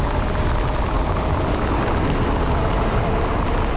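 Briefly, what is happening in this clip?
Wind rushing over the camera microphone and mountain bike tyres rolling on asphalt on a fast downhill run, as speed builds.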